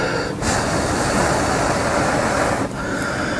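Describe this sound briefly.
Slurping Jjapaghetti black-bean instant noodles with green-onion kimchi, in a run of long slurps.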